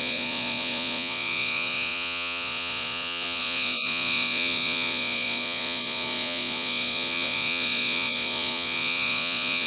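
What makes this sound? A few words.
rotary tool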